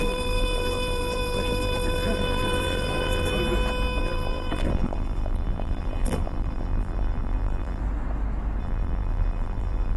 Centre, Ottignies-Louvain-la-Neuve, Belgique - LLN station
The students are going back home at the end of the week. There's a lot of suitcases.
Ottignies-Louvain-la-Neuve, Belgium, 12 March 2016